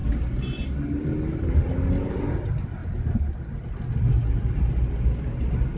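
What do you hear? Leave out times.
Steady low engine and road rumble inside a moving car.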